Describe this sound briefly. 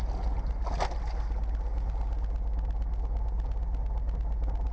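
First-generation Subaru Forester's flat-four engine running steadily, heard from inside the cab.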